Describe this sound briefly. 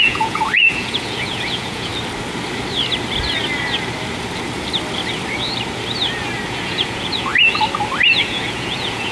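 Wild birds calling.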